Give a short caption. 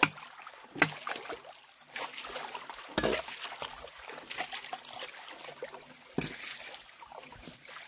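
Water being scooped out with a dipper and thrown aside: irregular splashes, one after another.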